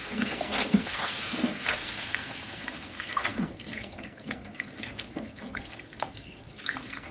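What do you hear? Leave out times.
Kitchen tap running into a bowl of water in a stainless steel sink while leafy greens are swished by hand.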